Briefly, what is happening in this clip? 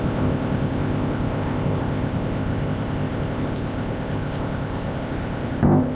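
Steady hum and hiss of room ventilation or equipment fans.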